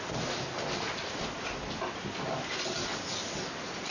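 A quiet room with a few faint, soft taps and rustles of playing cards being handled on a wooden table.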